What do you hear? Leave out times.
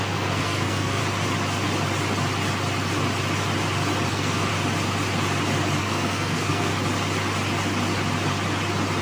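Rice milling machinery, a polisher with its belt drives and blower fans, running with a steady droning hum.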